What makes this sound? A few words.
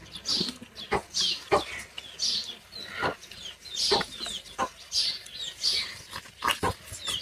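bird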